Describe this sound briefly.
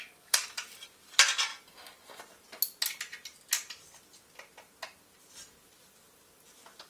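Light bar mounting bolts and brackets clinking and clicking against an aluminium roof-rack crossbar as they are fitted and tightened by hand.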